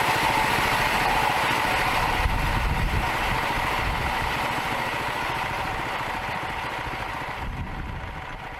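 Small gasoline engine on a homemade band saw sawmill, running steadily, with a high whine alongside its low firing beat. It gradually fades toward the end.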